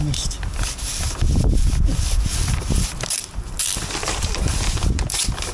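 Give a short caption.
Polythene damp-proof membrane rustling and crinkling as it is handled on the floor.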